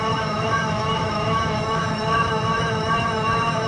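Bicycle rollers spun by the bike's wheels while the rider pedals, giving a steady, even whine with a slight waver.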